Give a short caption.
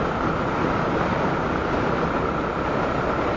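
Yamaha YB125SP's single-cylinder four-stroke engine running steadily at cruising speed, with wind rushing over the camera microphone.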